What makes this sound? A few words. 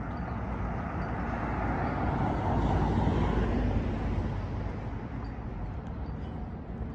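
traffic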